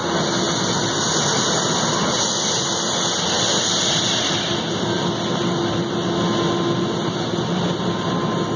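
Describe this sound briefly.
Automatic car wash running, heard from inside the car's cabin: water and foam spraying against the car body and windshield as a steady rushing hiss over a constant mechanical hum.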